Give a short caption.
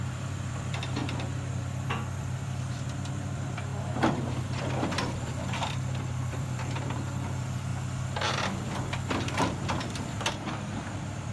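Hydraulic excavator's diesel engine running steadily under load while its scrap shear grips and cuts a steel truss, with several sharp metallic clanks and a few longer creaks and screeches of steel being bitten.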